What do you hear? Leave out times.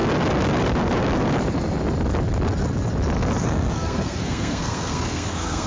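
Wind buffeting the microphone on a moving motorcycle, a loud steady rush over the engine and road noise.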